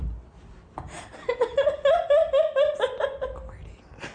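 A woman laughing hard in a rapid run of high-pitched ha-ha pulses for about two seconds, starting about one and a half seconds in, with a short breathy sound near the end.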